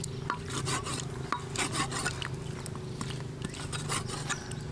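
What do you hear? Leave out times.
Cleaver chopping raw pork large intestine on a wooden chopping block: sharp knocks at irregular intervals over a steady low hum.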